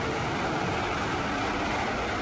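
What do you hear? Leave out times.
Twin RD-33 turbofan engines of a MiG-29 fighter at full afterburner on its takeoff roll: loud, steady jet noise.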